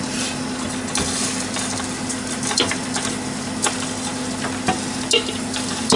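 A steady hum from an induction hob heating a pan of frying oil, with a few sharp metallic clicks from steel kitchen tongs over its second half.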